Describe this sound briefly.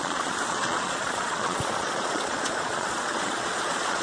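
Small rocky forest stream rushing over little cascades, a steady rush of water.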